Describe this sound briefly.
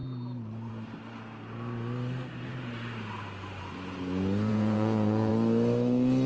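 Rally hatchbacks (a VW Golf II and Opel Astras) driven hard past on a tarmac stage, one after another. Their four-cylinder engines rev up in long climbs in pitch and drop at each gear change or lift for the corner.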